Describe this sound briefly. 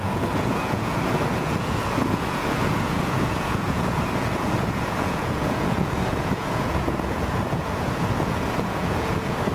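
Steady road and engine noise from a vehicle travelling along an expressway.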